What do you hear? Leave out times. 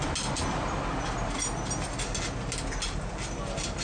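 Cat eating wet food from a small metal bowl.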